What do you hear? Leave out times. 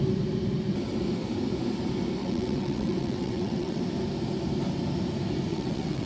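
Steady low roar of commercial kitchen equipment, such as gas burners under steamers and exhaust fans. It shifts abruptly in level and tone a few times.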